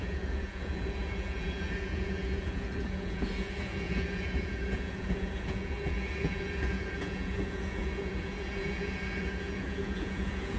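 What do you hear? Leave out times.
Oil train tank cars rolling past close by: a steady rumble of steel wheels on rail.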